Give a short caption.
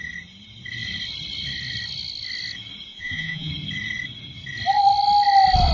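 Night ambience of crickets.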